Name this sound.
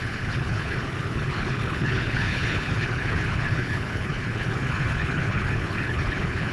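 wind noise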